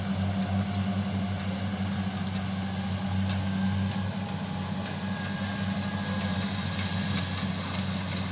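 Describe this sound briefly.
Kubota DC70 rice combine harvester's diesel engine running steadily while it cuts and threshes rice, a low even hum.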